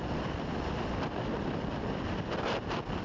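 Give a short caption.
Freefall wind rushing over an action camera's microphone in a tandem skydive.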